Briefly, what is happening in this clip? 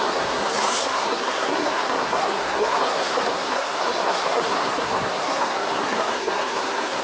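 Shallow, rocky pocket-water stream running over stones and through riffles: a steady rush of moving water.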